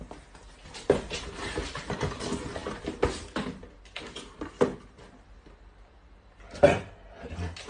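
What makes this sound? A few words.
cardboard boxes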